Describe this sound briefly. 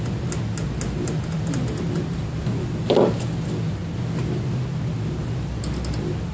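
Light ticking and tapping of a soldering iron and tweezers working on a phone board's camera flex-cable contacts, over a low steady hum.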